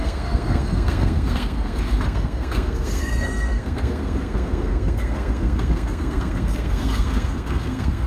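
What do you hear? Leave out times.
An R32 New York City subway train rolling past on an elevated track: a steady low rumble with repeated clicks of the wheels over rail joints.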